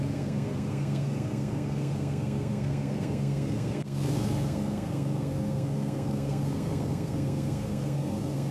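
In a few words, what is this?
boat engine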